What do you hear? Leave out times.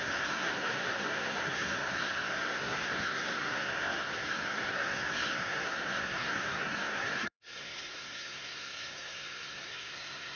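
Heavy rain pouring down steadily as a dense hiss.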